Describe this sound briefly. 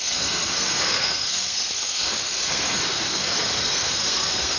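Handheld electric cutter machine running at speed as it is swung round a centre-nail pivot, its circular blade scoring a shallow circular groove into a board. A steady whine and hiss, dipping briefly a few times. This is the first shallow pass: the blade is lowered a little at a time, since a full-depth cut can jam the blade or burn out the motor.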